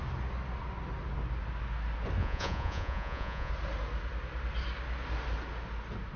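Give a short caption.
Tram standing at a stop with its doors open: a steady low rumble with scattered clicks.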